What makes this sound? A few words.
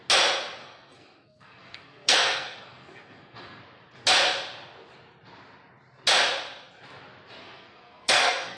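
barbell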